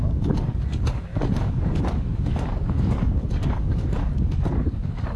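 Hoofbeats of a horse moving at speed over turf, an uneven run of sharp thuds, over a steady rumble of wind on the helmet-mounted microphone.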